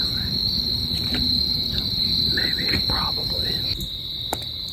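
A faint, steady, high-pitched chorus of crickets. Soft, voice-like sounds come and go over it in the first three seconds, and there is a single click about four and a half seconds in.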